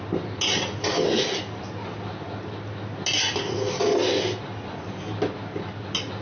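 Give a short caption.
Metal spatula scraping and clinking against an aluminium pot while fried rice is stirred and turned, in irregular strokes with short pauses between.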